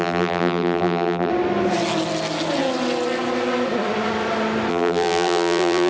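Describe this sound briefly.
Several endurance race cars, sports prototypes and GT cars, running at racing speed past the fence. Their engine notes overlap and keep climbing through the gears and sliding down as cars pass or brake and downshift, with no break in the noise.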